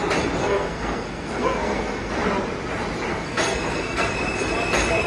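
R160 subway train pulling slowly into a station platform and running with a steady rumble. About two-thirds of the way in, a steady high squeal sets in, along with a few sharp clacks.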